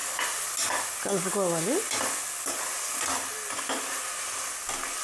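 Crab pieces in masala sizzling in hot oil in an aluminium pot while a spoon stirs them, scraping and knocking against the pot several times. The crabs are being sautéed in the oil before tamarind water is added.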